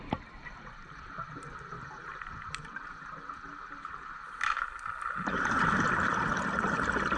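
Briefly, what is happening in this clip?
Scuba diver breathing through a regulator underwater.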